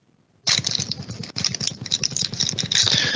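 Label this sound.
card pack wrapper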